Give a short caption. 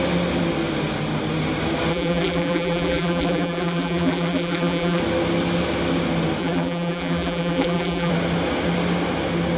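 Large diesel engine of a Hitachi 3600 mining excavator running steadily under load, together with the haul truck it is loading. Its pitch dips and rises slightly a few times.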